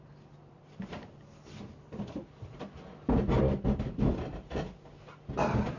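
Irregular knocks, thuds and scrapes of a person moving about and settling at a wooden bar counter, loudest in a cluster just past the middle and again briefly near the end.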